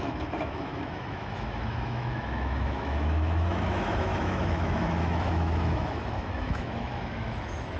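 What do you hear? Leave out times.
Diesel garbage truck running.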